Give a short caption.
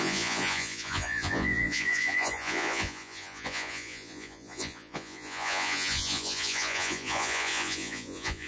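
Oil palm fresh fruit bunches being speared with a long pole and tossed up into a dump truck's bed: an irregular run of heavy thuds and crunching rustles as the spiky bunches land on the pile.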